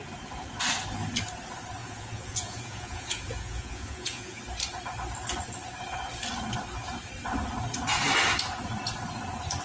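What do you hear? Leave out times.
Close-up eating sounds of a man chewing crispy deep-fried pork belly (lechon kawali) with rice: scattered crunches and wet mouth clicks.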